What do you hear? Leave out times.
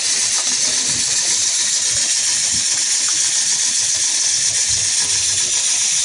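Dampened wheat and rice flour for puttu being rubbed and mixed on a plate: a steady, hiss-like rubbing with a fast, even pulse as the flour is worked to a crumbly mix.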